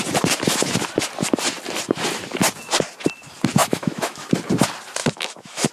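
A rapid, irregular run of sharp knocks and bumps, several a second, from a handheld camera being carried and handled close to its microphone.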